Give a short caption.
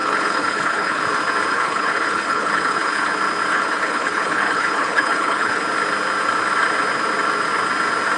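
Milling machine spindle running steadily with an end mill cutting an aluminium plate, a constant machine hum with a held high whine. The cutter is joining a row of drilled holes into one smooth slot.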